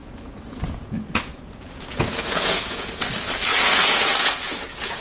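Plastic bubble wrap crinkling as it is handled and pulled off a package. A few light clicks come first, then from about two seconds in the crinkling turns dense and loud.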